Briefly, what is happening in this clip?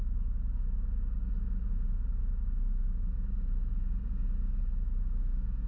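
Side-by-side UTV engines running steadily at low speed on a dirt trail, a low, even engine sound with only small swells in throttle, heard up close from the hood of the following vehicle.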